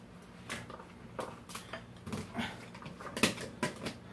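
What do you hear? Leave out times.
Utensils clicking and knocking against bowls and dishes at a meal, in scattered short strikes.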